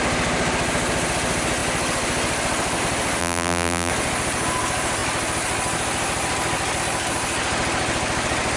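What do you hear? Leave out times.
Powered sawmill saw running steadily as mahogany slabs are fed through it, a constant loud machine drone with no pauses.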